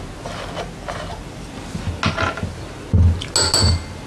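A metal spoon clinking twice against a glass bowl near the end, each strike ringing briefly. Before it come softer handling noises as a plastic oil bottle is uncapped.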